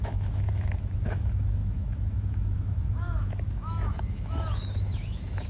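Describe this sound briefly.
Outdoor ambience with birds calling.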